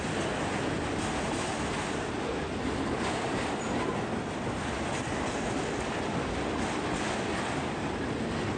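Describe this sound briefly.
Freight train of autorack cars rolling past at speed, loud and steady.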